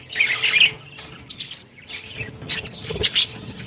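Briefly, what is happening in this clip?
A group of budgerigars chattering and chirping, with short sharp squawks breaking in now and then.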